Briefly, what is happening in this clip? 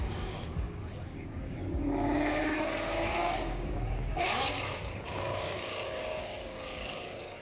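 A car engine running in the background with a low rumble, revved up and back down a couple of times.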